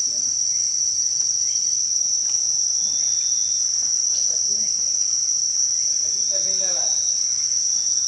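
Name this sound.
insects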